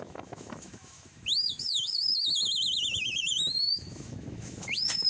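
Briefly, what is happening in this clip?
A person whistling loudly to flying pigeons.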